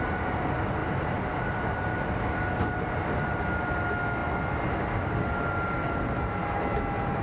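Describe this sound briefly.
Kintetsu 1810 series electric train, motor car Mo 1826, running at speed: a steady rumble of wheels on rail with a traction motor and gear whine.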